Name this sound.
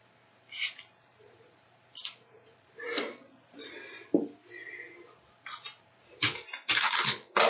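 hand handling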